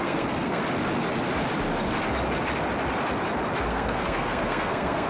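Small open-carriage toy train running along its track: a steady, loud rumble and clatter of the wheels and carriages.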